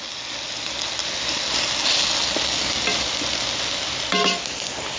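Lamb and vegetables sizzling in a cast-iron Dutch oven over a wood fire, with a wooden spatula stirring and scraping through them. The sizzle grows louder over the first couple of seconds. A short hummed voice sound about four seconds in.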